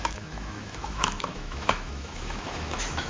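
Light clicks and knocks at irregular intervals as a laptop hard disk in its metal caddy is handled and set down into the laptop's drive bay.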